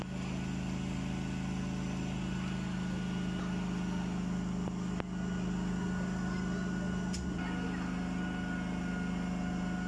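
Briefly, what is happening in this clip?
An engine running steadily at constant speed, an even hum.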